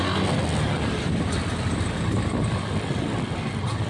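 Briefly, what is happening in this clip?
Motorcycle engine running at low speed in traffic, with road and traffic noise around it.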